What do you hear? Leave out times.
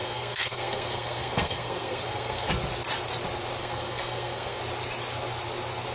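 Metal spoon clinking and scraping against the side of a metal cooking pot while stirring meat in a thick sauce.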